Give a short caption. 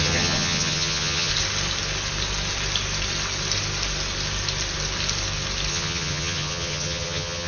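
Salmon steak and green beans sizzling in oil in a nonstick frying pan, a steady hiss that eases off slightly, over a low steady hum.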